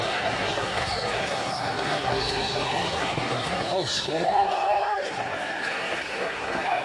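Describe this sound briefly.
Basketball game sounds in a large gym: a ball being dribbled on the hardwood floor and sneakers squeaking in short bursts, under continuous chatter and calls from players and spectators.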